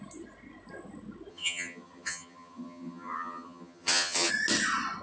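A whole egg knocked three times in quick succession against a mixing bowl to crack it, about four seconds in, followed briefly by the shell being pulled apart. A couple of faint clicks come before it.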